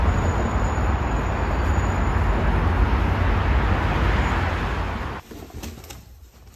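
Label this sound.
traffic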